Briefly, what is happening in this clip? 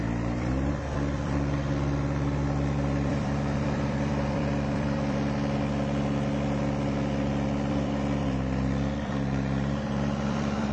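Tractor diesel engine running hard as the tractor drags a blade through loose soil.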